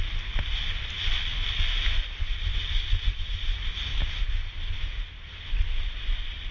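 Wind buffeting the microphone of a helmet camera on a downhill mountain bike at speed, with rumble from the tyres rolling over a dirt track and a steady high hiss.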